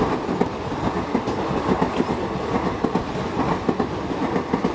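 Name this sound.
train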